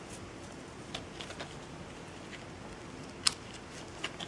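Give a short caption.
Scattered small clicks and taps of craft tools being handled on a work surface.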